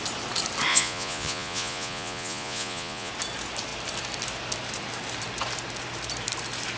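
A dog gives a short whimper about half a second in, over a low steady hum, followed by a few faint clicks.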